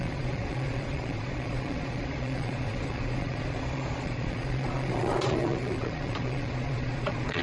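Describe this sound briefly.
A steady low hum, like a fan or air conditioner running.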